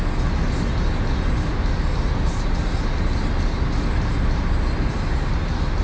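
Strong wind buffeting a stationary truck's sprung cab, heard inside as a steady low rumble with no engine running.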